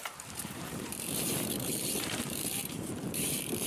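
BMX bike rolling on asphalt: rough tyre noise with a mechanical ticking from the rear hub, getting louder about a second in and then holding steady.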